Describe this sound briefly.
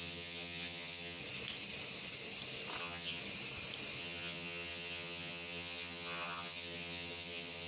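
A steady, high-pitched insect chorus drones without a break, its pitch band shifting slightly a couple of times.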